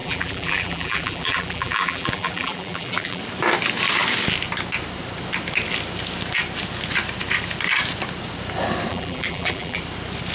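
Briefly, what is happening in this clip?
A mini Phillips screwdriver backing small screws out of a laptop hard drive's metal mounting bracket. It makes irregular light clicks and ticks of metal on metal, with short spells of handling rustle.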